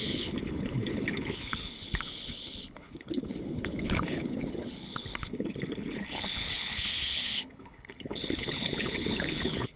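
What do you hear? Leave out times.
Scuba diver breathing through a regulator, recorded underwater: repeated bursts of exhaled bubbles gurgling out, with hissing inhalations in between.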